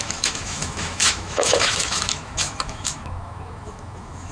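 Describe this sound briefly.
Light clicks and rustles of objects being lifted off a glass-topped coffee table.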